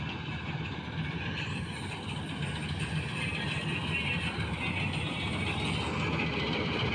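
Self-propelled combine harvester running under load as it cuts standing rice: a steady engine drone with the machinery's running noise, growing gradually louder as it comes closer.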